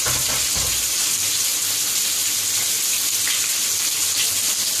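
Whole tilapia shallow-frying in hot oil in a pan, a steady sizzle throughout, with a couple of soft low thumps about half a second in.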